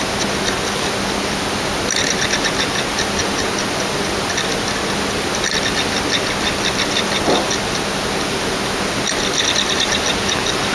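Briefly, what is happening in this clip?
Homemade electric motor's coil ticking against its paper-clip supports.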